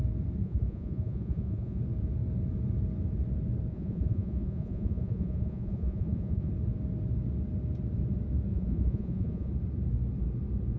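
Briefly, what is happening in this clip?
Steady low rumble of cabin noise inside an Embraer 175 airliner on approach, from its wing-mounted GE CF34-8E turbofan engines and the airflow over the fuselage. A thin, steady whine holds at one pitch through most of it.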